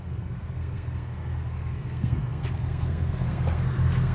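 1998 Ford F-150's Triton V8 idling through shorty headers and a Y-pipe into straight-piped dual exhaust: a steady low rumble that grows gradually louder.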